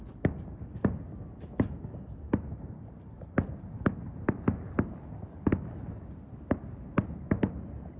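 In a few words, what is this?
fireworks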